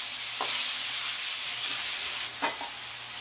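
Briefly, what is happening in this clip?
Chopped pork and pork fat frying in a metal wok, a steady sizzle, with a metal ladle scraping and knocking against the pan a few times.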